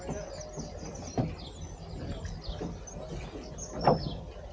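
Small birds chirping and singing, with a few sharp knocks, the loudest about four seconds in, over a steady low hum.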